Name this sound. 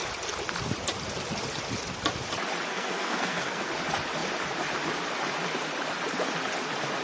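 stream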